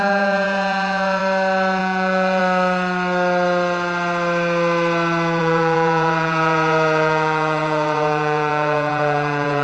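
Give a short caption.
Federal Signal 2001-130 single-tone rotating electromechanical siren winding down after a test sounding, its tone falling slowly and steadily in pitch.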